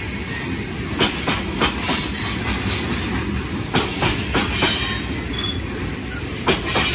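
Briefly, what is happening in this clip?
A freight train's grain hopper cars rolling past at close range: a steady low rumble of wheels on rail, with many sharp clacks from the wheels crossing rail joints.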